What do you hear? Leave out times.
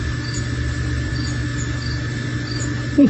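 Insects chirping in a steady, even rhythm over a faint low hum.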